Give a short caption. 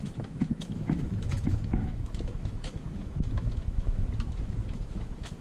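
Footsteps on a wooden boardwalk: irregular knocks and clicks on the planks.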